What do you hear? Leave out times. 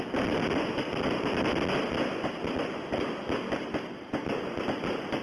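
Fireworks going off in a dense, continuous barrage: rapid bangs and crackling from many aerial bursts overlapping without a pause.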